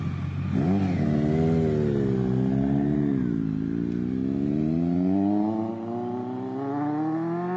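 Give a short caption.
High-displacement motorcycle engine revving and accelerating.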